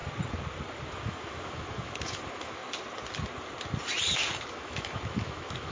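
Steady whir of a fan in the room, with soft low bumps throughout and one brief squeak about four seconds in that rises and falls in pitch.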